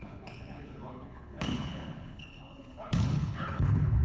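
A volleyball being struck in a gym: two sharp slaps of the ball, about three seconds in and again just before the end, over players' voices echoing in the hall.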